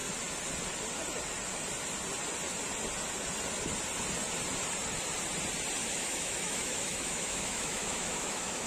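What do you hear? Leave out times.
Steady rushing of water, an even noise without strokes or pitch.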